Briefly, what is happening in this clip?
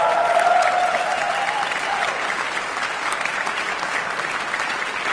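Concert hall audience applauding steadily.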